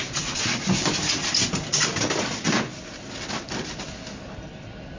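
Handling noise on the sheet-metal underside of a gas cooktop: a few sharp clicks and knocks as parts are picked up and set down, the loudest right at the start and about two seconds in. It goes quieter after about three seconds.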